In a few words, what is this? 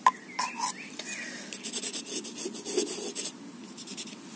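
paper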